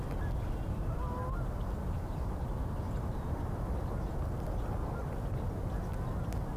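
A few faint, short waterfowl honks in the distance over a steady low rumble; a few light clicks near the end.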